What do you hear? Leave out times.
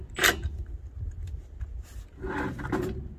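Short metallic clacks and a scraping rattle from working on a truck wheel's lug nuts with a cordless impact wrench.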